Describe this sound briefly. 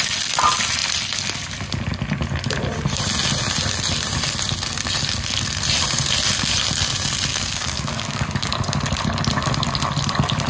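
Hot oil and sauce sizzling and bubbling in a wok as soy sauce, sweet soy sauce and oyster sauce cook in leftover garlic-and-ginger frying oil.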